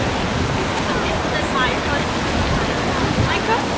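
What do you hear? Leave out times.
Wind buffeting a camera microphone in uneven gusts, heavy low rumbles over a steady outdoor hiss.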